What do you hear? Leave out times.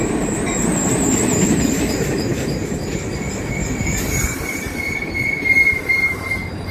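Caltrain push-pull commuter train arriving and braking to a stop.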